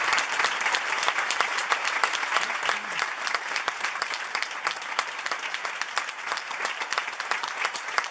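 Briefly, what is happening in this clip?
Opera audience applauding at length.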